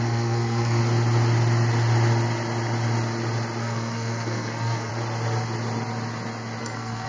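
Steady low hum of a running kitchen appliance's fan motor, with a couple of faint clicks near the end.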